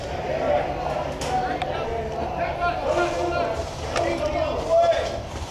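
Indistinct voices of people talking nearby, with a louder burst about five seconds in.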